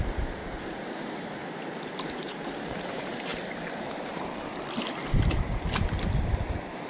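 Steady shallow-water noise at the bank with scattered small splashes and clicks, broken twice by loud low rumbling buffets on the head-mounted microphone, once at the start and again about five and a half seconds in.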